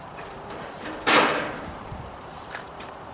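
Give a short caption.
Metal grill parts scraping and clanking as they are moved about inside a stainless steel gas grill.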